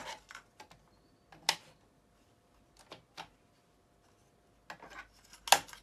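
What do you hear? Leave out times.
Plastic clicks and clacks from a Panasonic RX-FW18L boombox's cassette decks as they are handled: a deck door swung open, a cassette taken out and slotted in, and the doors snapped shut. The clicks are scattered.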